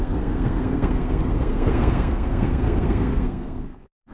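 Triumph Tiger 800 motorcycle on the move, its engine drone under heavy wind buffeting on the helmet microphone. The sound drops out for a moment near the end, then carries on.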